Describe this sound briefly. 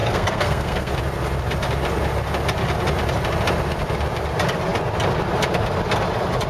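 A 1955 Chevy 3100 pickup heard from inside the cab while driving: a steady low engine drone.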